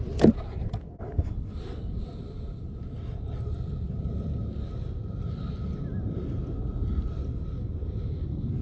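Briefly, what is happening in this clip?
Stunt scooter wheels rolling on a hard court, a steady low rumble, with sharp clacks and knocks of the scooter and the rider's feet scattered through as flatland tricks are done.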